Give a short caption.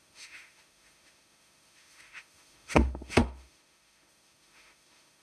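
Quick sharp knocks of cardboard egg crate flats against a clear plastic tub.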